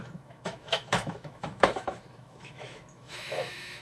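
Crafting equipment being handled on a tabletop: a series of knocks and clunks, the loudest about one and a half seconds in, then a short rustle near the end.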